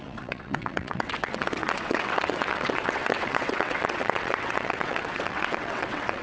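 Large crowd applauding: many hands clapping, starting about half a second in and then holding steady.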